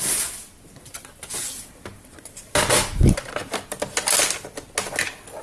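Paper craft work on a scoring board: two soft sliding swishes of cardstock, then a knock about three seconds in and a few sharp taps and clicks as the piece is set up for folding.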